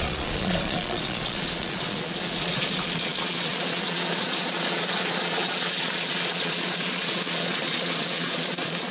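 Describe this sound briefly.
Gasoline pouring from a plastic gas can through a funnel into a car's fuel filler: a steady trickling stream.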